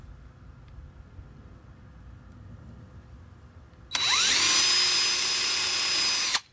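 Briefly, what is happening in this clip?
Electric drill boring a 1/8-inch pilot hole through the van's sheet-metal pinch weld.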